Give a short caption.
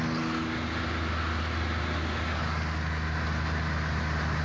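Normally aspirated 17 hp three-cylinder Kubota D850 diesel running steadily at high road speed, heard from inside the car.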